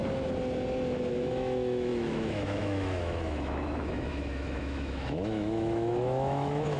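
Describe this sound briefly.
Side-by-side UTV engine heard from the cab, its pitch rising and falling over and over as the throttle is worked across sand dunes.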